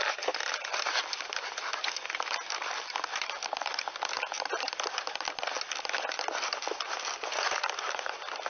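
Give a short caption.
Body-worn camera microphone picking up rustling, scraping and crackling as the wearer moves. Many sharp clicks are scattered throughout.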